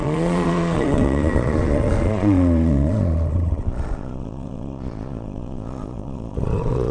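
Snowmobile engine running: its pitch rises and falls in the first second, drops away steeply about three seconds in, then steps up to a steady faster idle near the end.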